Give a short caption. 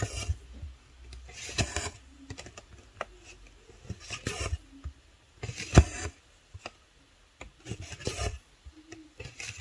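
Cross-stitch needle and three-strand floss pulled through 11-count stamped cross-stitch fabric, one stitch after another.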